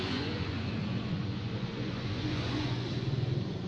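A motor vehicle engine running steadily with slight shifts in pitch, over a constant hiss.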